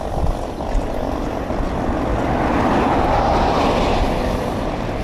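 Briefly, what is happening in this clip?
Cars passing one after another on the road alongside, each swelling and fading away, over a low steady rumble.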